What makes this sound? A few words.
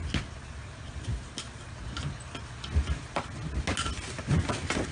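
nunchaku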